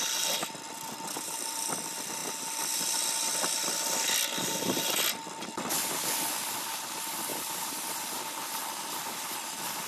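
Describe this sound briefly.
Wood lathe running while a hand-held gouge cuts the spinning wood, giving a steady hiss of cutting over a faint motor tone, broken by several sudden edits.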